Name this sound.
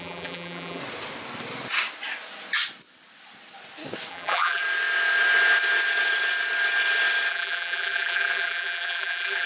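wood lathe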